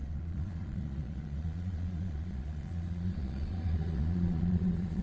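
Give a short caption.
Steady low rumble of a running motor vehicle engine.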